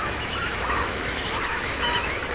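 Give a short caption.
A large flock of lesser flamingos calling together: a dense, steady chatter of many overlapping short calls.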